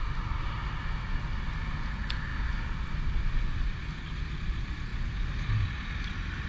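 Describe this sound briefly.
Road traffic: a steady low rumble of cars on a wet road.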